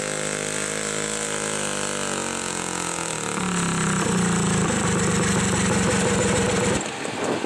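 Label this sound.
tractor engine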